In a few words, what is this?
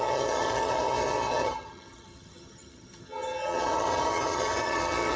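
train horn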